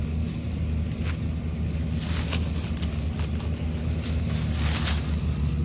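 Dry leaves and twigs rustling and crackling a few times, over a steady low hum.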